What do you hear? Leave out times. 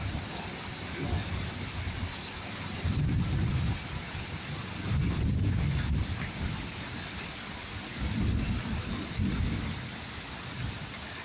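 Heavy rain falling steadily during a summer thunderstorm, with several low rumbles that swell and fade.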